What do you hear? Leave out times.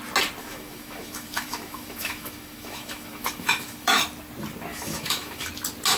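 Fork tapping and scraping on a plate of rice and stew.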